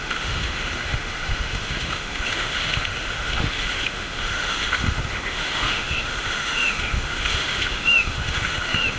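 Shallow water sloshing and lapping close to the microphone, with a steady low wind rumble. A few short, high bird chirps come in the second half.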